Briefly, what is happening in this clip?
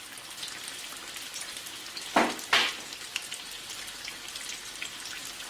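Breaded chicken legs shallow-frying in bubbling oil in a skillet: a steady sizzle full of fine crackles.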